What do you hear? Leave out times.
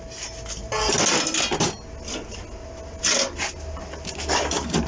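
Hammer blows on curved pieces of scrap gas-bottle steel held on an anvil, flattening them into plates.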